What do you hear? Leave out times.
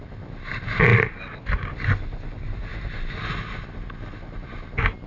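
Gliding down a packed ski run.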